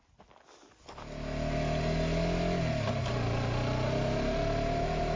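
Motorcycle engine starting up about half a second in and running steadily, its pitch dipping briefly partway through and coming back up.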